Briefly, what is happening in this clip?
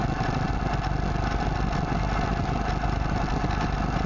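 Motorcycle engine running at road speed, heard from the moving bike, with heavy wind rumble on the microphone and a steady whine over it.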